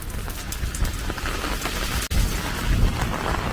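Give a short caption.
Heavy rain falling on the street, a steady hiss.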